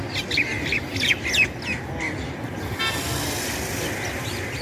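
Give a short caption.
Outdoor murmur of people's voices.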